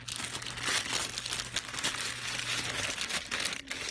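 Thin plastic packaging bag crinkling and rustling as it is handled and a new cable is pulled out of it.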